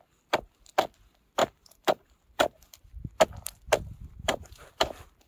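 Steel ice chisel (ice spud) chopping a hole through thin early-season lake ice: sharp, ringing chops at about two a second, a dozen or so in a row.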